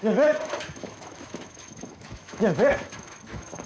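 A man calling a name out loud twice, 'Yanfei!', about a second and a half apart. A steady high chirring of crickets runs behind the calls.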